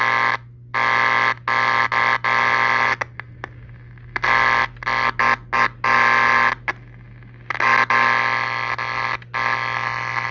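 Vega 404 transistor radio's speaker giving a loud, harsh buzz that cuts in and out irregularly, about seven or eight times, over a steady low hum.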